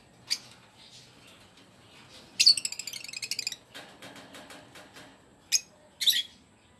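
Small caged parrots calling: a couple of sharp, shrill single calls, then about a second of rapid high chattering a little before the middle, and two more sharp calls later on.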